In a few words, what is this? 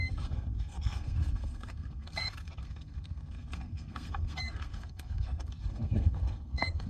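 speed controller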